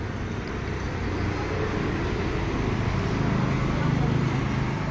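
A motor vehicle's engine running amid road noise, growing louder to a peak about four seconds in and then easing off, like a vehicle passing by.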